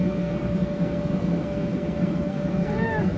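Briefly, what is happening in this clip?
Electric inflation blower of a bounce house running, a steady motor drone with an even hum.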